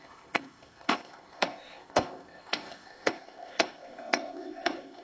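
A steady series of sharp clicks or knocks, evenly spaced at about two a second, some ten strokes in all.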